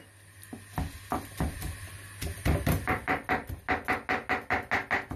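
Kitchen knife chopping raw horse mackerel fillets on a cutting board, mincing them for fish balls. A few separate chops come first, then rapid, even chopping at about four strikes a second from about halfway in.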